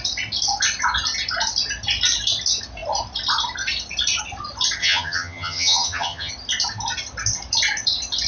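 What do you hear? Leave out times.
Close, irregular scratching, rustling and small clicks of fingers twisting stripped wire ends and fitting them to the terminals of a water-pump pressure switch.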